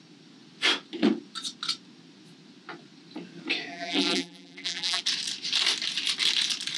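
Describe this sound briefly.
A small thread tap in a hand pin vise cutting threads into holes in a fiberglass sled.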